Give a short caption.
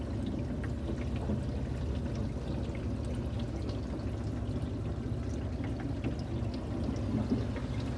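Aquarium filter water trickling and splashing steadily into the tank over a low hum.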